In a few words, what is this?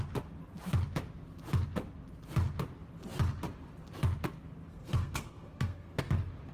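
ball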